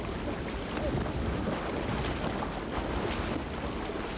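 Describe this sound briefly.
Wind on the microphone over open sea water: a steady rushing with a few faint splashes of water.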